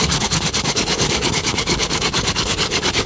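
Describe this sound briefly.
Hazel-wood hand-drill spindle spun back and forth by hand in a dry bay-laurel hearth board.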